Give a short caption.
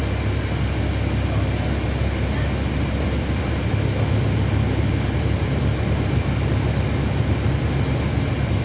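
Cabin sound aboard a 2012 NABI 416.15 transit bus, its Cummins ISL9 diesel engine running with a steady low drone.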